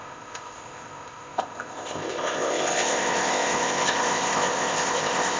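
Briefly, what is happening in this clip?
Janome Jem Platinum 760 sewing machine sewing an overcasting stitch.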